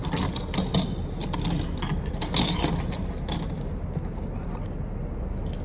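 Hands handling plastic packaging and small parts: a run of scattered clicks and crinkles that thins out about three and a half seconds in.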